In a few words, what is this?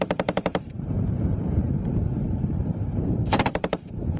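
machine gun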